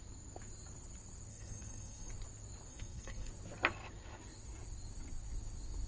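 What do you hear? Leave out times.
Steady high-pitched insect chirring, typical of summer crickets, with three sharp clicks from hands working braid and hardware at a truck's hood hinge.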